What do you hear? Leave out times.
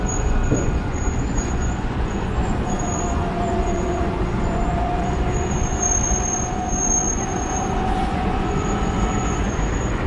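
City street traffic: a steady din of road noise and engines.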